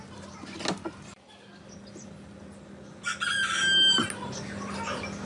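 A rooster crowing once, a call about a second long near the middle. Before it come a couple of light knocks of wooden pieces being set down on the workbench.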